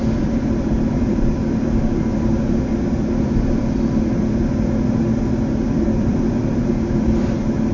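Steady low hum and hiss of room tone, unchanging, with no distinct event.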